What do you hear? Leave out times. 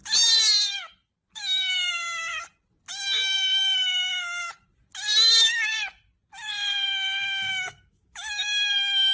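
Kitten meowing loudly: seven long meows in a row, each falling slightly in pitch.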